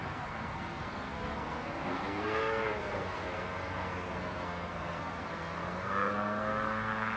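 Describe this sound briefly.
Radio-controlled aerobatic plane's MVVS 58 ProSport single-cylinder two-stroke petrol engine running in flight.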